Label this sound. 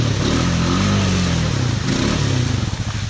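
ATV engine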